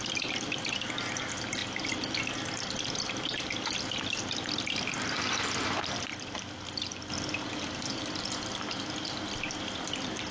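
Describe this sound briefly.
Water dripping and trickling from a drip-line tube down the wet background of a vivarium, as many small irregular drips.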